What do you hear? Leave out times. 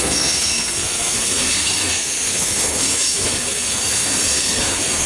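Loaded coal train's hopper cars rolling past: steel wheels clacking over the rail joints, with high, thin wheel squeals that come and go.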